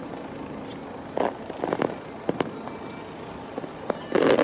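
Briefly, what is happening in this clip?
Distant fireworks display going off: an irregular string of bangs and pops over a steady background rumble.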